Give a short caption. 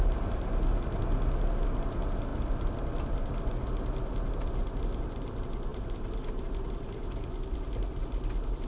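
Car driving along a road, heard from inside the cabin.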